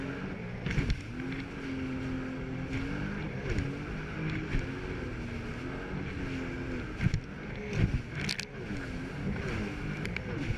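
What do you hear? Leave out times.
Personal watercraft engine running at speed, its pitch rising and falling as the throttle changes, with sharp thumps now and then as the hull hits the waves.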